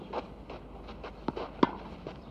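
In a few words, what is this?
clicks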